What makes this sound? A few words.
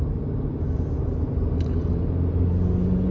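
car interior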